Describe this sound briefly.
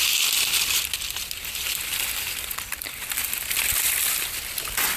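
Dry leaf litter rustling and crackling as a hand digs through it to pick mushrooms.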